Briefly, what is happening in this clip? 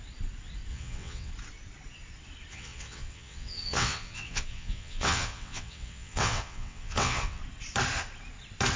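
Bamboo being chopped with a blade.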